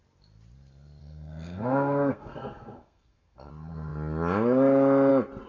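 A cow mooing twice: two long moos in a row, each rising in pitch to a held note and then breaking off.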